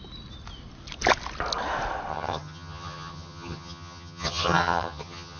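Water splashing and sloshing as a landed ghost carp thrashes in shallow water: a sharp splash about a second in, followed by a second of sloshing, and another splash burst about four and a half seconds in.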